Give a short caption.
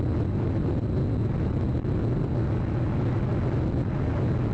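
A steady, loud, low rumbling noise with no separate events.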